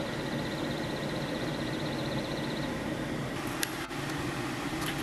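Motorhome engine running low and steady, heard from inside the cab, with a short sharp click about four seconds in.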